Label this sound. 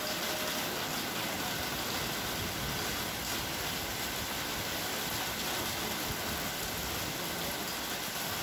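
rain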